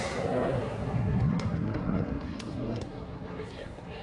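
A crowd of children and adults shouting and cheering together as paper airplanes are launched, swelling about a second in and dying down toward the end. It opens with a high sound falling in pitch.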